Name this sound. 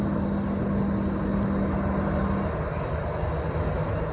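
vehicle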